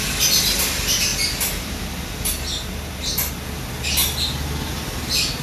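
Greenfinch chick giving short, high squeaky cheeps at irregular intervals as the wounds in its mouth are swabbed with a cotton bud, over a steady low hum.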